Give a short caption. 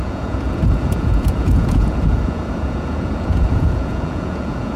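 In-cabin sound of a 1989 Mercedes-Benz 560 SEL driving: a low rumble of its 5.6-litre V8 and road noise.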